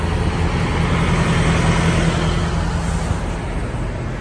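Diesel engines of parked semi trucks idling: a steady low hum under an even hiss.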